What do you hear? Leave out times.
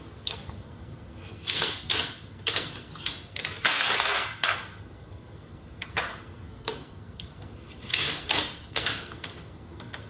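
Ruger Precision Rifle's bolt worked back and forth several times in quick succession, stripping rounds from a fully loaded American Rifle Company (ARC) magazine and ejecting them: repeated sharp metallic clacks and short sliding scrapes, with cartridges clinking as they come out.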